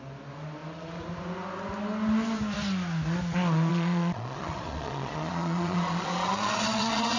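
Rally cars accelerating through a hairpin. First an Alpine A110's engine rises and falls in pitch through gear changes. After a sudden cut about four seconds in, a BMW E30 rally car's engine climbs steadily in pitch and grows louder as it pulls away.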